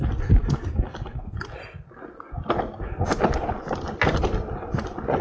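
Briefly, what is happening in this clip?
Mountain bike riding fast down a rough dirt forest trail: a dense, irregular clatter of tyres crunching over dirt, roots and stones and the bike rattling and knocking over the bumps, easing briefly a couple of times.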